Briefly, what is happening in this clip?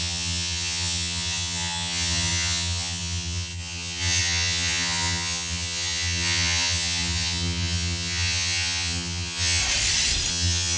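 Covered hopper cars of a Union Pacific freight train rolling past on steel wheels, with a steady low rumble and a high-pitched squeal of wheels on the rails throughout.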